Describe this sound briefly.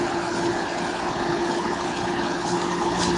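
Kubota M6040SU tractor's four-cylinder diesel engine running steadily at a constant pitch as the tractor drives through a muddy paddy field, the sound dropping briefly a few times.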